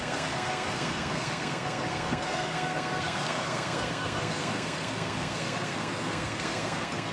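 Steady airport apron engine noise: a continuous roar with a low hum underneath, with one brief click about two seconds in.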